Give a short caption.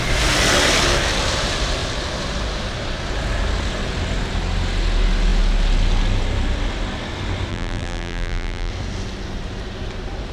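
City street traffic on wet pavement.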